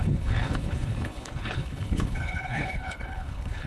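Mountain bike riding down a dirt singletrack: a steady low rumble of tyres and wind on the camera, with sharp knocks and rattles from bumps in the trail. A short high squeal sounds twice, at the start and again midway.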